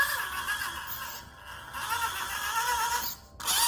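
Steering servo of an SCX24 micro crawler whining in short sweeps that rise and fall in pitch as the front wheels are turned back and forth, with a brief pause a little after three seconds.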